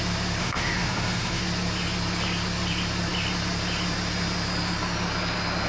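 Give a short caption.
BMW 320Ci E46's straight-six engine idling steadily, with three sharp clicks and a few faint bird chirps.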